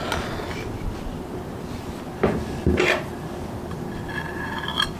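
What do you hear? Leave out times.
Metal cake server and fork scraping and clinking against ceramic plates as a slice of frosted cake is cut and lifted onto a plate. Scattered clinks.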